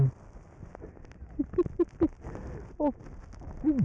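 Short vocal sounds from a skier who has just fallen in deep powder snow: a falling groan at the start, a quick run of three or four short bursts like laughter in the middle, and two more short cries near the end, with a faint rustle of snow between them.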